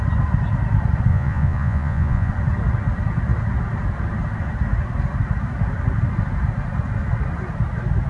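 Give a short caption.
Low, steady rumble, with a faint steady high whine over it.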